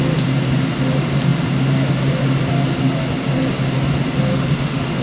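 A steady low mechanical hum with a few faint light clicks.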